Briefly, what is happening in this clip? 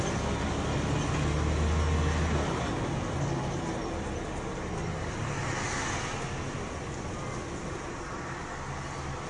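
Scania OmniDekka double-decker bus on the move, heard from inside on the upper deck: the diesel engine drones over a steady rumble of road noise.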